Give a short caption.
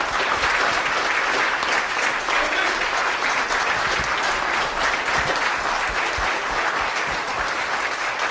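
A roomful of guests applauding steadily.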